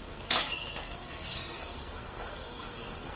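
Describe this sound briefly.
Outdoor rural ambience.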